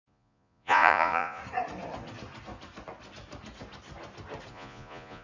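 A husky giving a whining, wavering vocalisation about a second in that fades over the next second, followed by quieter rapid panting.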